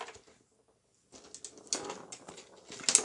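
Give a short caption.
Tabletop foosball game in play: irregular sharp clacks of the ball being struck by the plastic player figures and knocking against the table, with a clattering rattle between the hits.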